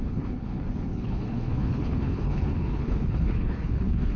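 Honda VFR800's V4 engine running as the motorcycle rides along, under low wind and road rush on the bike-mounted microphone. The engine note rises slightly as it picks up speed.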